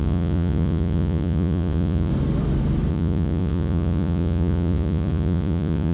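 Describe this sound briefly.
Helicopter in flight: a loud, steady drone of engine and rotor with a strong low hum, unchanging.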